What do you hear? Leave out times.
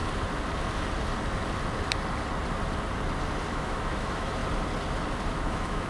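Steady rush and rumble of a ferry under way, heard from its deck: wind buffeting the microphone over the noise of the ship moving through the water.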